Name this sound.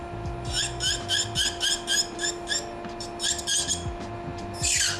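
electric nail file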